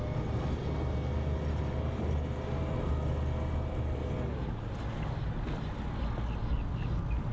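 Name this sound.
outboard motor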